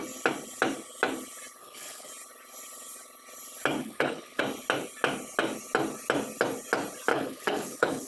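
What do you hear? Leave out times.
Hammer tapping on metal at a truck's front wheel hub nut: a quick run of about five strikes.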